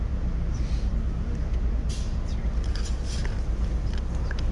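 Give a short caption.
Steady low engine and road rumble heard from inside a moving tour bus.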